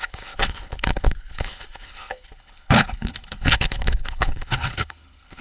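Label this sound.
camera handling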